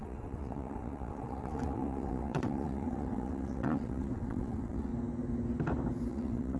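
Electric trolling motor humming steadily, coming on about two seconds in, over a low rumble of wind and water, with a handful of sharp knocks.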